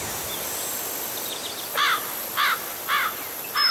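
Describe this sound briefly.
Outdoor nature ambience.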